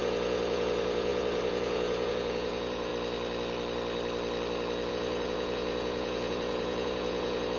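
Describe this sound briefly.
Cordless battery-powered 20 psi SUP inflator pump running steadily with a loud motor hum while it pumps air into an inflatable paddle board.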